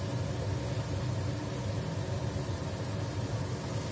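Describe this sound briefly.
Tofu frying in oil in an open frying pan, under a steady hum and hiss.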